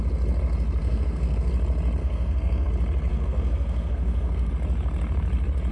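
Loud, steady engine drone with a fast low throb, cutting in abruptly just after the start.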